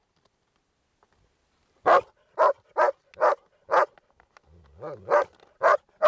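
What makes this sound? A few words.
dog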